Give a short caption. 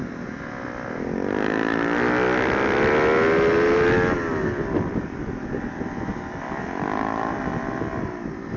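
Honda Sonic 125 motorcycle with a swapped-in 150cc engine, ridden hard on track, with wind noise on the microphone.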